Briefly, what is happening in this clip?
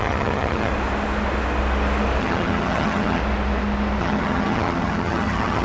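Boeing 787 Dreamliner jet engines during a landing: a steady engine drone with a low hum as the airliner comes in and touches down.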